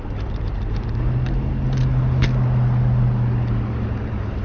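Low, steady engine hum of a passing vehicle, coming in about a second in and fading near the end, with one sharp click midway.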